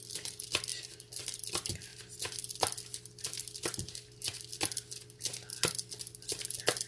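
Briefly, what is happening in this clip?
A deck of oracle cards being shuffled by hand.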